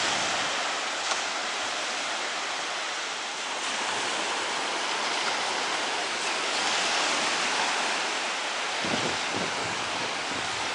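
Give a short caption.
Sea surf breaking and washing on the shore, a steady rushing noise that rises and falls in slow swells, with wind buffeting the microphone now and then.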